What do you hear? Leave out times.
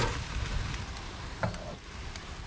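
Metal clinks and clanks of a saucepan being moved on a gas hob's steel grate and its metal lid being put on.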